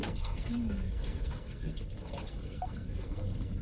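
Water splashing and trickling in a boat's bait livewell as a landing net is worked through it, with a knock right at the start.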